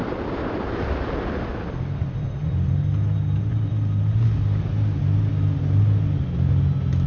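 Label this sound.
car engine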